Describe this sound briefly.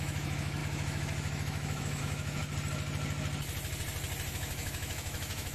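Band sawmill running, its vertical band blade cutting lengthwise through a log over a steady low drone from the saw's drive.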